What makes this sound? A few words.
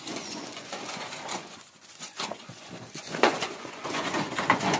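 dog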